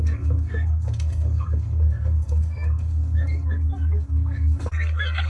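Young turkeys peeping in short repeated calls, a few a second, over a steady low hum; about four and a half seconds in, the sound changes suddenly to a dense chorus of many young turkeys calling at once.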